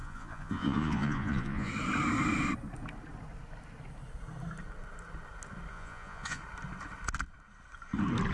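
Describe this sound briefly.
Scuba diver breathing underwater through a regulator: a short hissing inhale.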